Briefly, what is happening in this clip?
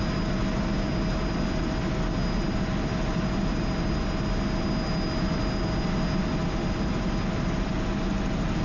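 Helicopter in flight heard from inside the cabin: a loud, steady drone of engine and rotor with a thin steady whine over it.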